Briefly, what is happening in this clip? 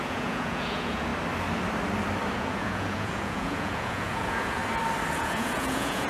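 Danhai light rail tram approaching along curved elevated track: a steady rumble with faint whining tones.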